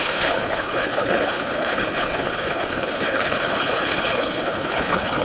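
Handheld gas torch on a yellow fuel cylinder burning with a steady roaring hiss, cut off suddenly at the end.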